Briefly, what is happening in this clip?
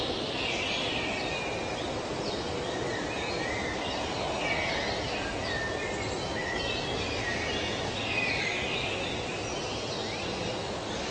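Forest ambience: many birds calling and chirping at once, short overlapping calls scattered over a steady background hiss.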